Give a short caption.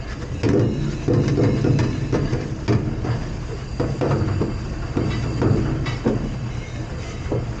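Commercial kitchen dish-room noise: a machine running with a steady low hum, under irregular clattering and knocks throughout.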